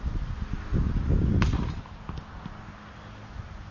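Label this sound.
volleyball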